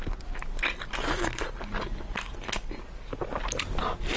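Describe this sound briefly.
Close-miked eating: biting into and chewing steamed chicken, with many quick, irregular clicks and crunches of the mouth.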